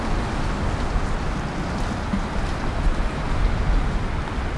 Florac, Manoir du Gralhon with a lot of wind
Florac, France, 14 July